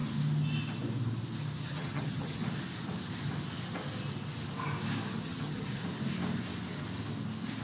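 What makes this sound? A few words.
chalkboard eraser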